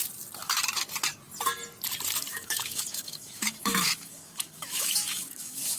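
Water splashing and pouring as steel and brass dishes are rinsed by hand, with scattered clinks and knocks of metal bowls and plates, one of them ringing briefly.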